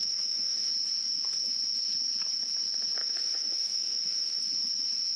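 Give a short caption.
A steady, unbroken high-pitched chorus of night insects such as crickets.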